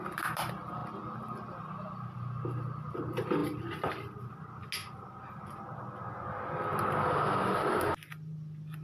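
Clear adhesive tape being pulled off the roll: a rasping tear that grows louder over about two seconds and stops abruptly. Before it come a few light clicks and knocks of the tape roll being handled.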